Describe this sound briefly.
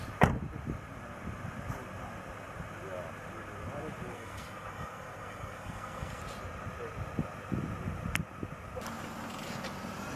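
BMW E39 5 Series engine idling steadily.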